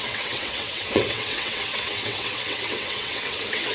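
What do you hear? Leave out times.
Mutton liver pieces sizzling in hot oil and fried onions in an aluminium pressure cooker, with a steel spoon scraping and clinking against the pot as they are stirred.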